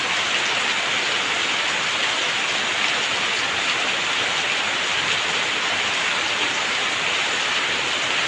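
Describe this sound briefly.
Heavy downpour: rain falling in a steady dense hiss, with water pouring off a roof edge onto the ground.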